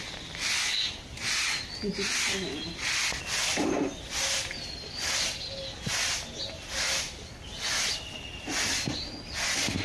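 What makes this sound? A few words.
broom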